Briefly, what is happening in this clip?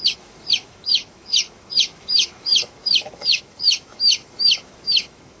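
Day-old Light Sussex chicks peeping.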